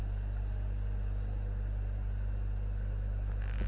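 Steady low electrical hum in the recording with no speech, and a brief soft hiss near the end.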